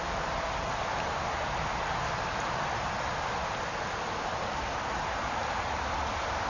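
Small gravel-bed stream running steadily over a shallow riffle, an even rushing of water with no break.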